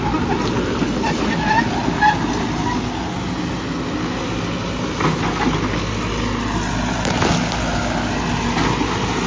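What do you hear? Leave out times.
Caterpillar 312 tracked excavator's diesel engine running steadily, a low even drone.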